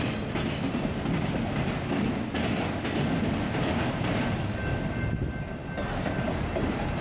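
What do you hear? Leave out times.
Autorack freight cars of a CSX train rolling steadily past, a constant low rumble with irregular clicks and knocks from the steel wheels running over rail joints.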